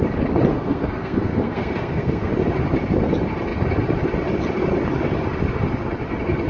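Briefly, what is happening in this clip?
A steady mechanical drone, heaviest in the low range, with a constant hum of several steady tones and no clear change.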